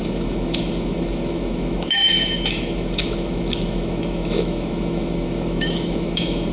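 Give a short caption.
Metal fork and spoon clinking against a plate while eating pasta: a few faint taps, and two sharp clinks that ring briefly.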